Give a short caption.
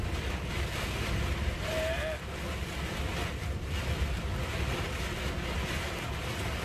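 Heavy rain mixed with small ice pellets drumming steadily on a truck's cab and windscreen, a dense hiss full of small hits, over the constant low rumble of the truck's engine and tyres on a flooded road.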